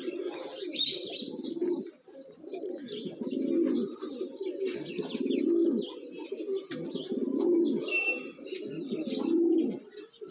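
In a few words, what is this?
pigeon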